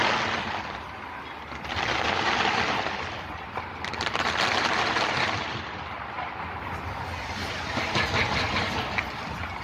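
Fireworks crackling and banging in rapid volleys. The sound comes in waves that swell and fade every couple of seconds.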